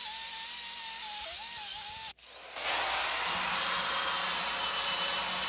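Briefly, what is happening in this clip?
Hand-held pneumatic grinders running inside a McCormick-Deering engine block's cylinder opening, cleaning off rust.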